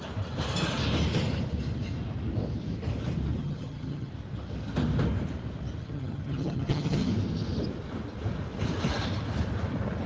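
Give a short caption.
Double-stack container train's well cars rolling past close by: a continuous steel-wheel rumble with repeated clacks as the wheel trucks go over the track, and a few brief high wheel squeals.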